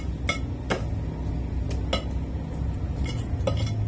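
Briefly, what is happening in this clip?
Metal spoon clinking and scraping against ceramic plates and bowls during a meal.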